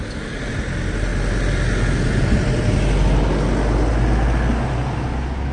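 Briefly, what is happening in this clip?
A motor vehicle passing out of sight.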